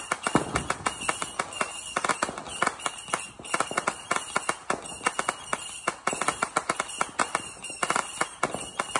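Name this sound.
fireworks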